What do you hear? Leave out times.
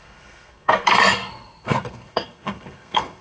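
Hammer driving a steel bolt through a hole drilled in the floor: a few scattered knocks and scrapes.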